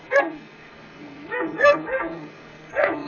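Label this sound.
dog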